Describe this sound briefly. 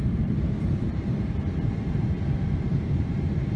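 Cabin noise of a Boeing 777-300ER climbing a few minutes after take-off: a steady, deep rush from its GE90 engines and the airflow past the fuselage, with a faint steady whine that fades in and out.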